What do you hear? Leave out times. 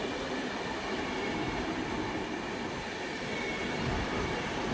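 Passenger coaches of an express train rolling past on their way out of the station: a steady rumble of steel wheels on rail.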